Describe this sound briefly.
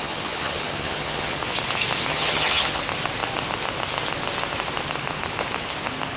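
Shallow water making a steady, even hiss.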